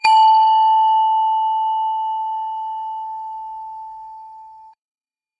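A single bell-like ding struck about a third of half a second in, ringing at one steady pitch and fading over nearly five seconds before it cuts off abruptly.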